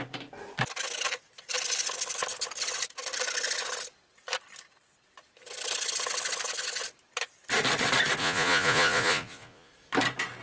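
Hand file rasping on a yellow RC rotor blade clamped in a bench vise, in spells of steady back-and-forth strokes a second or two long, with short pauses between.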